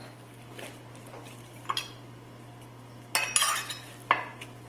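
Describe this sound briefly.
A metal spoon clinking and scraping against a glass cup of water and against sticky oatmeal cookie dough, in a handful of short knocks and scrapes, over a low steady hum.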